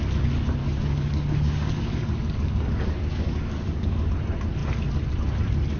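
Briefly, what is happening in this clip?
A sailboat's inboard diesel engine idling steadily at low revs.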